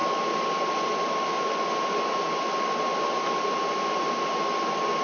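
Steady room noise: an even hiss with a thin, constant high-pitched whine running through it.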